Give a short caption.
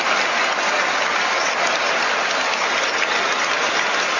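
Stadium crowd cheering and applauding steadily in celebration of a goal just scored.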